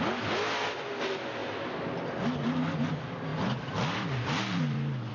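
Monster truck engine revving hard, its pitch sweeping up and down in quick blips through the middle, then settling to a steady lower pitch near the end. Sharp knocks in the first second as the truck comes down over a crushed car.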